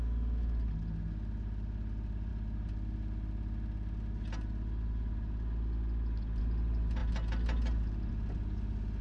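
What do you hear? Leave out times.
Volvo EC25 mini excavator's diesel engine running steadily while it digs a trench, its tone wavering slightly as the hydraulics take load.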